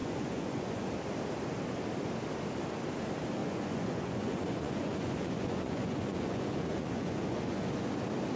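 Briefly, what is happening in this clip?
Ocean surf washing onto the beach: a steady rushing wash that swells and eases slowly.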